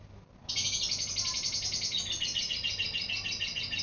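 Female lovebird singing its long chattering trill, the "ngekek" prized in kicau-mania lovebirds: a fast run of high, rapidly repeated notes going "mbebek… cerrrr", starting about half a second in, lasting about three and a half seconds and stopping abruptly.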